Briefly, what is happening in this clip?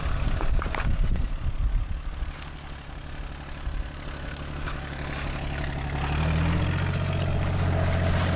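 AMC Eagle's engine revving in repeated surges as the four-wheel-drive car tries to pull out of soft beach sand where it is stuck.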